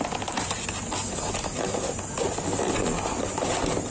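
Cardboard packaging handled by hand: scattered light taps, clicks and rustles as the box flaps and insert are moved.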